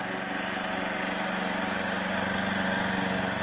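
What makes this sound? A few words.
lawn mower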